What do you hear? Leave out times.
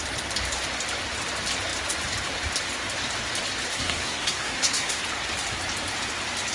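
Rain falling steadily, with scattered sharp ticks of drops striking close by.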